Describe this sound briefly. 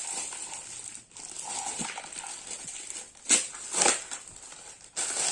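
Plastic wrapping crinkling and cardboard packaging rustling and scraping as a toy is unpacked from its box, with a few louder crackles.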